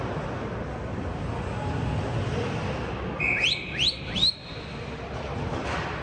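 Three short, sharp whistles about three seconds in, each sliding up in pitch, over steady background arena noise.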